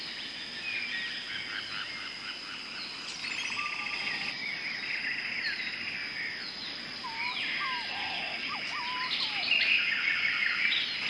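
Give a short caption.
Many birds chirping and calling, overlapping short trills and whistles, over a steady high-pitched whine.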